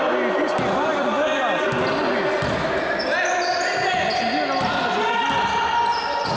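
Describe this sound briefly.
Basketball being dribbled and bounced on a wooden indoor court, with players' voices calling out throughout, echoing in a large gym hall.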